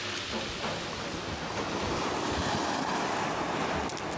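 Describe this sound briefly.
Small sea waves breaking and washing up a pebble shore.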